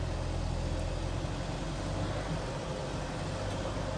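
Land Rover Series III with portal axles crawling over rough off-road ground, its engine running steadily at low revs, with a slight change in engine note about two and a half seconds in.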